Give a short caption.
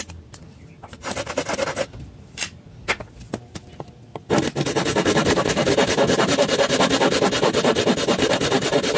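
Handsaw cutting through a weathered wooden pallet board in quick back-and-forth strokes.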